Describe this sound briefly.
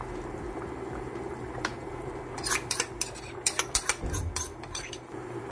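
Pollock and tofu stew simmering in a stainless steel pot, bubbling steadily.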